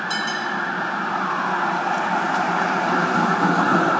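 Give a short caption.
Tram approaching and passing close, growing louder as it nears.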